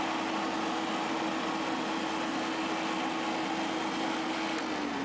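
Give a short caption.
Generator set engine running steadily.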